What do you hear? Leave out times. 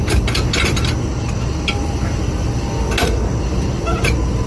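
Small metallic clicks and taps of parts being worked loose by hand on a Kodiak jet pump's steering linkage.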